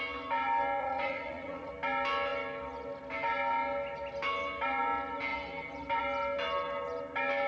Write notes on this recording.
church bells from the top of the hill heard from the valley below, birds